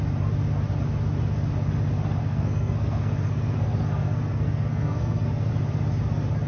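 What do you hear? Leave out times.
Steady interior noise of a Great Western Railway Class 165 diesel multiple unit running at speed: a low drone from its underfloor diesel engine over the rumble of wheels on rail.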